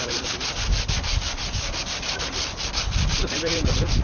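Sandpaper rubbed back and forth by hand over the painted hood of a BMW E36, in quick, even scratchy strokes several times a second, stopping abruptly near the end.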